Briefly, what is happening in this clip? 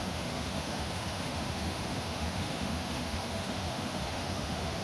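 Fast-flowing stream water rushing through a stone mill channel.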